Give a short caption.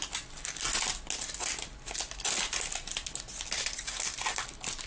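Foil wrapper of a Topps Chrome baseball card pack crinkling and tearing as it is ripped open by hand, in many irregular bursts.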